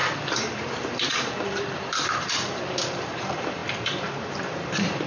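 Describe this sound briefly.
Close-up eating sounds of boiled crab eaten by hand: wet mouth smacks, sucking and light clicks of shell, scattered irregularly.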